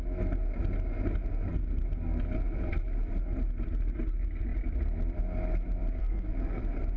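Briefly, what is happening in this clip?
Polaris RZR side-by-side's engine running steadily while driving on a dirt track, heard from on board.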